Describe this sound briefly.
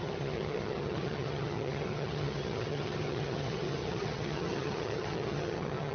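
Sea surf breaking on a sandy beach: a steady rush of waves.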